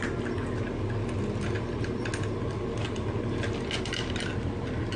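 Two kittens eating from stainless-steel bowls: irregular small clicks and clinks of food and teeth against the metal, with chewing, over a steady low hum.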